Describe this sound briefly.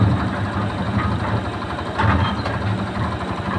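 Concrete mixer machine running with a steady engine drone, and a few brief louder clatters over it.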